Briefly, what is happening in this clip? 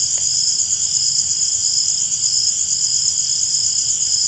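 Insects chirring.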